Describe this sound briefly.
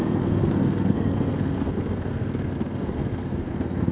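Yamaha Road Star air-cooled V-twin motorcycle engine running steadily at cruising speed, with a steady rush of wind.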